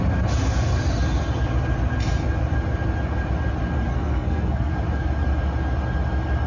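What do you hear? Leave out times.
Freight diesel locomotives rolling slowly past close by, including a CN SD75I with its EMD 710 V16 engine. The engines rumble heavily under a steady high whine.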